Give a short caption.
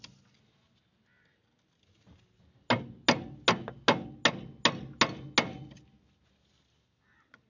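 Repeated hammer blows on a steel bar driving the worn oil seal off a John Deere tractor's front wheel spindle.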